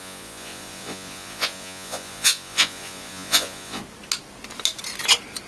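Irregular sharp ticks and clicks of a pen tip embossing a spiral into a thin steel sheet cut from a drink can, laid on a cork board, about one every half second. A faint scraping rustle comes in near the end as the sheet is moved.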